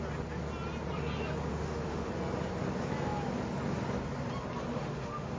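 Fire engine's diesel engine and road noise heard inside the cab while driving, a steady low drone, with faint voices in the background.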